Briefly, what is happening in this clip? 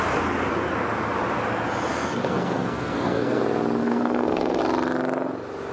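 Sports-car exhausts, loud, as cars accelerate past one after another with engines revving hard.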